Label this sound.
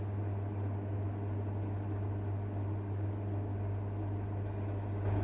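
electrical hum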